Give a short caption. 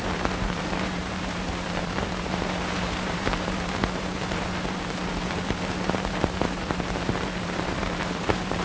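Steady hiss with scattered crackles and pops over a constant low hum: the noise floor of a silent archival film transfer, with no recorded sound of its own.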